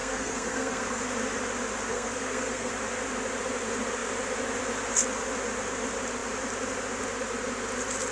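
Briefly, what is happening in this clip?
A honeybee swarm buzzing steadily as it streams into an open hive box behind its queen, a dense even hum.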